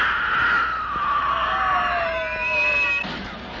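A long, high scream, held for about three seconds with its pitch sinking slowly, then cutting off.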